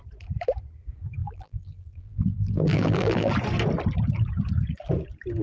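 Water splashing and trickling at the side of a small wooden boat as a baited hook line is hauled in by hand, louder for a couple of seconds in the middle, over a low rumble.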